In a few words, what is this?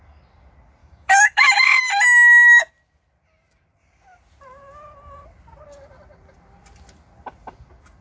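rooster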